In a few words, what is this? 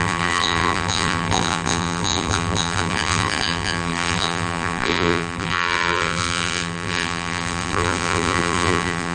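glass bowl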